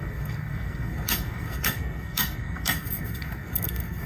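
Click-type torque wrench clicking four times, about half a second apart, on a manual gearbox fill plug: each click is the wrench breaking over at its 45 N·m setting, the sign that the plug is at torque.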